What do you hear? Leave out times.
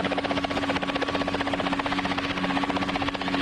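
Scheutzow Bee light helicopter in flight: rotor and engine running steadily with a fast, even beat over a constant hum.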